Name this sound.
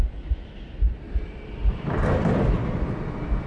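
thuds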